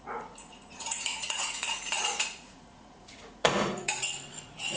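A metal utensil clinking and scraping against a ceramic mug and a steel mixer bowl, in a few separate clatters, the loudest a sudden knock about three and a half seconds in.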